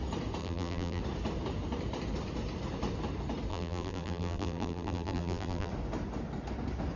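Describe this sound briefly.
R62A New York subway train running on elevated track.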